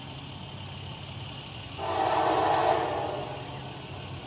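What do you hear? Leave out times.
Diesel locomotive air horn sounding a series of long and short blasts over the low, steady rumble of the locomotive.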